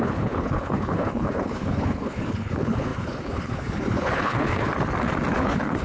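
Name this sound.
wind noise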